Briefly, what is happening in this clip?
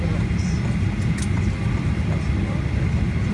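Airliner cabin noise on the ground: a steady low rumble of the engines and air conditioning with a thin steady whine, as the jet taxis.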